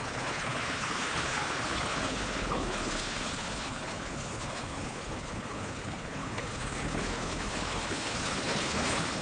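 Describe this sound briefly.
KiHa 187 series diesel railcar approaching: a steady rumble mixed with wind noise on the microphone.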